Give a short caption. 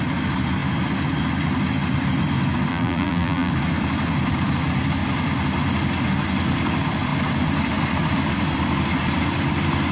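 Maxxi Bimo Evo Xtreme rice combine harvester running steadily while it cuts and threshes rice, its engine and threshing drum making a constant heavy hum.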